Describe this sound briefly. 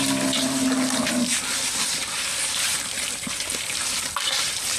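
A bare hand mixing wet curd and spice masala in a metal pot: soft squelching and scraping with scattered small clicks.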